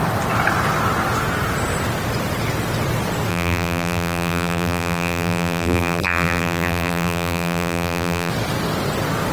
Tyneham, UK - Jackdaws, Rooks and Crows
Walking down to Warbarrow bay, with the sounds of the valley and the sea waves breaking in the background. Sony M10.